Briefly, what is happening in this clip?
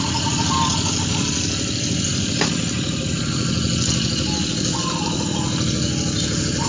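A motor running steadily with a low, even throb.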